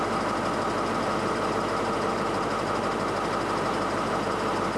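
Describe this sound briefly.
Diesel train engine idling steadily, an even drone with a constant pitch and level.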